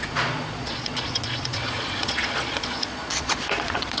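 Small handling sounds of a thin wire and a barrel crimp pin being worked by hand: light ticks and rustles, with one sharper click about three and a half seconds in.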